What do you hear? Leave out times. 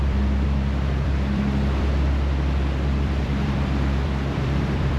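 Harbour ferry's engines running steadily under way, a low drone with a faint higher hum that comes and goes, over the rush of the churning wake and wind.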